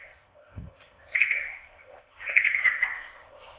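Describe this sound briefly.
Yellow-vented bulbul (trucukan) female calling to a male, loud.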